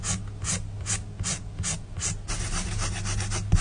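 Colored pencil scratching across sketchbook paper in quick, even back-and-forth shading strokes, about four or five a second, fading in the second half, with a single soft knock near the end.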